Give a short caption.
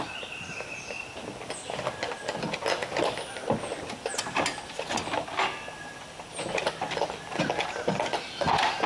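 Irregular footsteps and knocks on a wooden plank deck as an aluminium extension ladder is moved along a log timber frame.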